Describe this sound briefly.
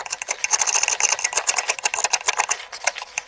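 A steel carving gouge cutting shallow scallops into a wooden board, making a rapid, crisp crackle of parting wood fibres and chips.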